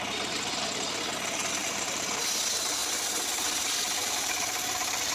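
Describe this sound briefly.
Homemade engine-driven circular saw ripping a teak log lengthwise: the engine runs steadily under the noise of the large blade cutting through the wood.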